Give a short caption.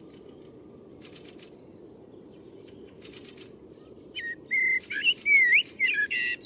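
Male common blackbird singing.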